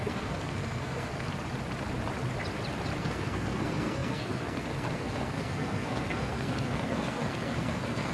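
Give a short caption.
Sea Ray bowrider moving in at idle speed, its engine giving a low hum under the splash and lapping of water along the hull. It grows slowly louder as the boat comes closer.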